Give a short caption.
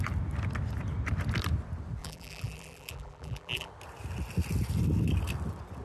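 Scattered clicks, rattles and scrapes of a plastic Hot Wheels launcher and die-cast toy cars being handled and rolled along weathered wood.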